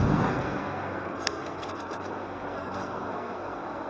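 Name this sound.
workshop hum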